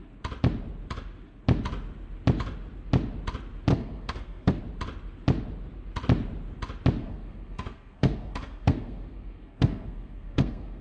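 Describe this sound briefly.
Fireworks bursting.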